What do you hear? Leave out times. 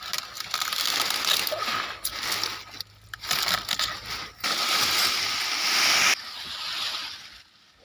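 Hand pruning shears crunching through a thick guava trunk.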